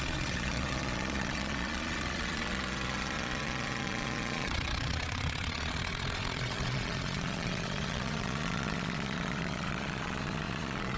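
Tractor engine running steadily. Its pitch slides slowly down, steps back up about four and a half seconds in, and then creeps higher.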